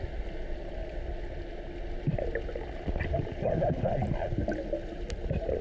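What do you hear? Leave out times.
Muffled underwater gurgling and bubbling from a scuba diver's breathing, heard through a head-mounted GoPro's waterproof housing.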